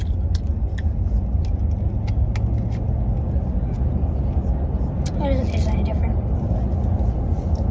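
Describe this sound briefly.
Steady low rumble of a car's engine and road noise heard from inside the cabin.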